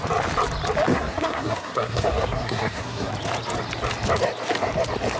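Footsteps and dogs' paws crunching on a gravel-and-dirt track in an irregular walking rhythm, with a dog panting.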